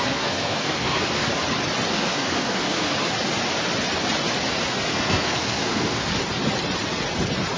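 Floodwater rushing in a fast, muddy torrent down a street: a loud, steady rush of water.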